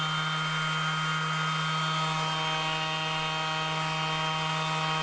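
Bosch GEX 18V-125 brushless 18-volt cordless random orbit sander running unloaded, with no sanding disc fitted yet, at a steady speed: an even, nice and quiet motor hum with a whir over it.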